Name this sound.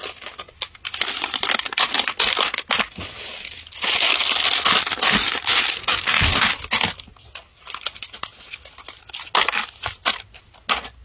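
pouring stones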